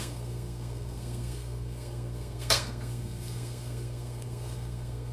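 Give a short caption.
Household objects knocked and handled as belongings are rummaged through.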